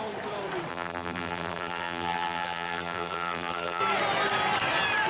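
Roadside spectators cheering and shouting as the race passes, the many voices growing louder and higher from about a second in.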